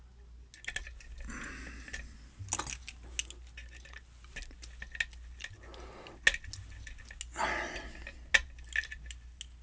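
Lock pick and tension wrench working in a Yale pin-tumbler lock cylinder: light metallic scraping and small clicks as the pins are picked, with two sharper clicks about six and a half and eight and a half seconds in.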